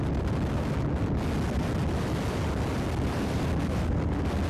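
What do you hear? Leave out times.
Heavy wind rushing over the microphone of a motorbike travelling at highway speed, with the engine's drone and road noise underneath, steady throughout.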